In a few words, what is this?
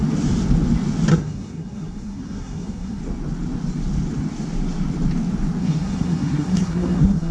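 traffic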